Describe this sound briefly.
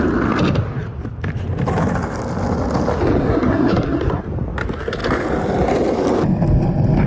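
Skateboard wheels rolling over concrete and up the ramps, broken several times by sharp clacks of the board popping and landing.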